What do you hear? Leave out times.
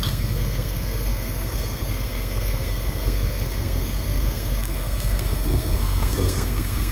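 1969 Chevrolet C10's 350 cubic-inch V8 idling steadily, a low, even rumble.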